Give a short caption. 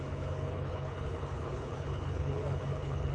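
Fireboat under way: its engines make a steady low drone, with the wash of water and wind over it.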